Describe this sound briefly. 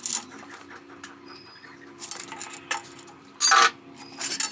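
Light metallic clicks and clinks of a steel square and tape measure being handled on a sheet of steel plate.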